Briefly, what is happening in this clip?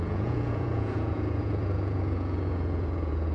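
TVS Apache RR 310's single-cylinder engine running under way.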